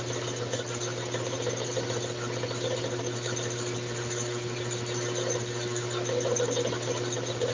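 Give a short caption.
A steady low hum of a small motor, with a faint higher tone over it.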